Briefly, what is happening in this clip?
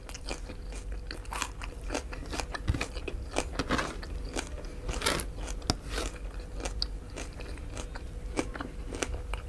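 Close-miked chewing and mouth sounds of a person eating handfuls of mansaf rice with yogurt sauce, with frequent irregular wet clicks and smacks. A faint steady hum runs underneath.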